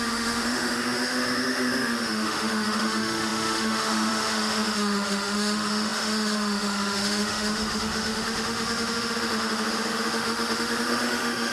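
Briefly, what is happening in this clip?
V-tail quadcopter's electric motors and propellers whining steadily, heard from a camera mounted on the craft.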